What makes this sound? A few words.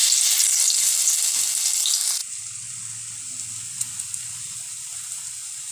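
frying food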